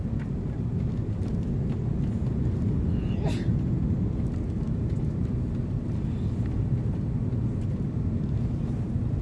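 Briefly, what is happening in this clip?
Steady low rumble inside the cabin of an Airbus A330-300 on final approach: its Rolls-Royce Trent 772B engines running at approach power, with airflow over the extended flaps.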